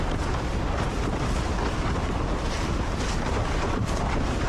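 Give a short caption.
Loud, steady rush of wind and breaking surf, with heavy wind rumble on the microphone.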